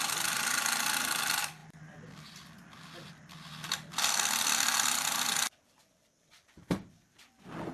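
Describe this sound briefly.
A nail gun firing several quick shots into pine boards.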